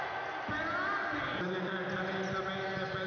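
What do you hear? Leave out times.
Basketball bouncing on a hardwood gym floor during play, with voices talking throughout.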